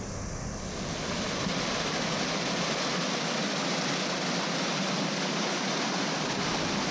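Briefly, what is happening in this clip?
Small rocky waterfall cascading down a stream bed: a steady rush of falling water.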